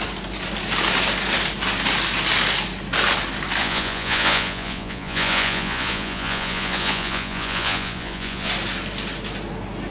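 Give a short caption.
Parchment paper rustling and crinkling as sifted flour is tipped off it into a stainless steel bowl of batter, in a run of noisy bursts.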